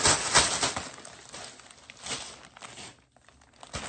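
Plastic poly mailer bag crinkling as it is handled, loudest in the first second, with softer rustles about halfway through and near the end.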